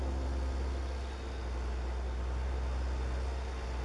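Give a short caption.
Fendt tractor's engine running steadily with the de-stoner working behind it: an even low rumble that holds at one level.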